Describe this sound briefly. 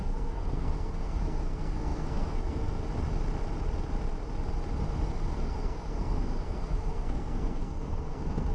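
Bajaj Dominar 400's single-cylinder engine running steadily while the motorcycle is under way, heard under steady wind rush on the microphone.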